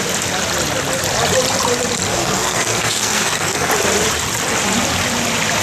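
Barak river in flood, its muddy water flowing fast past the bank with a steady rushing and rippling sound.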